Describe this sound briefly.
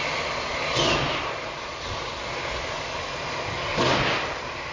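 Exhaust beats of NSW C38 class steam locomotive 3801, a two-cylinder Pacific, starting away slowly from a stand on a slippery grade after stalling.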